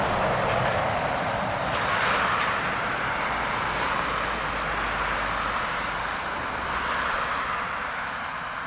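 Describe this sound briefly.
Boeing 767-300 freighter's twin jet engines whining at taxi power as it taxis onto the runway.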